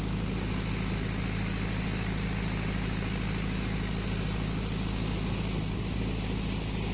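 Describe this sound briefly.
Steady low mechanical drone, like an engine idling, unchanging throughout.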